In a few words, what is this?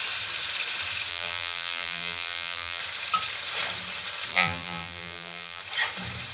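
frying pan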